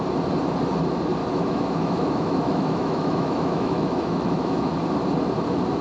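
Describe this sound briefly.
Steady cabin drone of a Boeing 737 airliner in flight: jet engine and airflow noise, even and unbroken.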